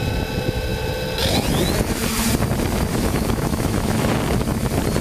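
Multirotor drone's electric motors and propellers whining steadily at low throttle, then speeding up about one and a half seconds in with a rising whine and loud rushing propeller wash as the drone lifts off.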